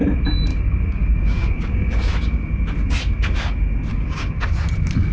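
Scattered light clicks, taps and rustles of eating from plastic meal containers, over the steady hum of a room air conditioner.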